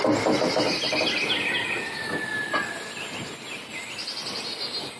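Guinea fowl calling in a rapid, harsh chatter that thins out and fades after a few seconds, right after a sharp crack at the very start.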